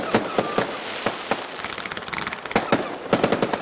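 Aerial fireworks shells bursting: a rapid run of sharp bangs and crackling, with a dense cluster of cracks about three seconds in.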